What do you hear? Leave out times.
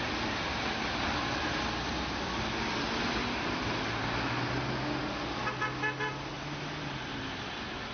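NABI 40-SFW transit bus pulling away and driving off in street traffic.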